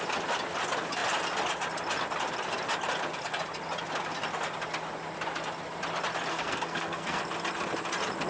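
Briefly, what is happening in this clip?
GAZ-63 truck's inline-six side-valve petrol engine running steadily while the truck drives, under a constant clatter and rattle of the cab and body.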